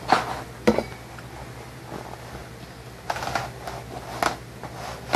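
A few short, scattered clicks and rustles from a product box and its packaging being handled and moved.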